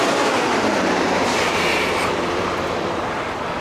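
A passing vehicle's rushing noise, fading away over a few seconds.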